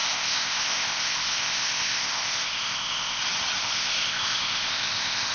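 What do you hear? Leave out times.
Hot aluminum casting quenched in a bucket of water.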